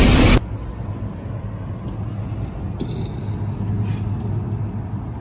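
Heavy rain hissing in a downpour, cut off abruptly less than half a second in. After that only a quiet low steady hum remains, with a couple of faint, brief high sounds.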